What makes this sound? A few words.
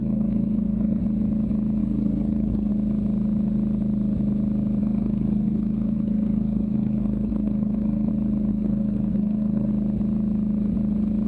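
ATV engine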